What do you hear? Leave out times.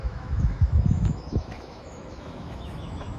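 Outdoor ambience: small birds chirping over a low rumble of wind on the microphone.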